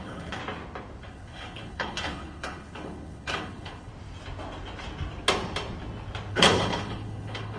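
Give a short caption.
Lattice fence-extension panel clanking and scraping against the top of a Colorbond steel fence as it is lowered and seated into place.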